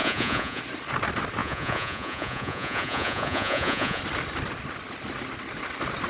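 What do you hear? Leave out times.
Express train's wheels running fast over the track, heard from an open carriage window: a steady rumble and clatter on the rails.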